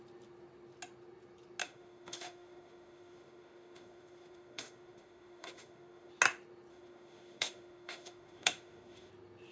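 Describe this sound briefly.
A white plastic scoop knocking and scraping against the side of a large aluminium cooking pot as cooked rice is turned over.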